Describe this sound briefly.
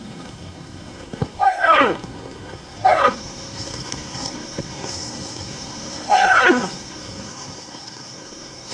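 Elk calling.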